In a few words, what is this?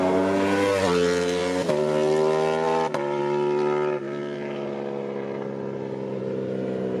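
motorcycle exhaust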